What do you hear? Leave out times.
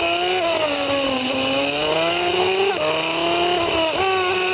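Pit bike supermoto's engine heard from a camera mounted on the bike, revving hard and dropping back over and over.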